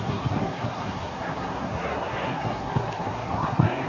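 Distant, indistinct voices of players talking across an open cricket field over a steady outdoor background.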